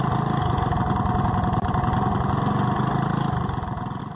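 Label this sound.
engine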